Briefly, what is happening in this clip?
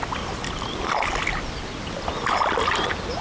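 A small hooked fish splashing at the water's surface beside a boat as it is reeled in and lifted out by hand, with water sloshing.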